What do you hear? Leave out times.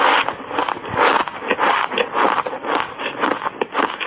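Close-up chewing of ice chunks coated in matcha powder.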